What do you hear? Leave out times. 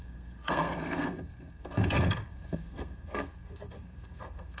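Small plastic parts and a circuit board from an overhead compass/thermometer console being handled.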